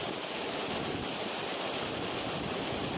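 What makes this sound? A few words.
floodwater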